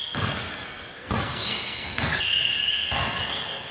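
A basketball is dribbled on a hardwood court, about one bounce a second with five bounces in all, each thud echoing in the hall. High sneaker squeaks sound between the bounces.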